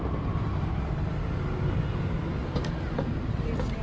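Steady low rumble of road traffic, with two faint clicks near the end.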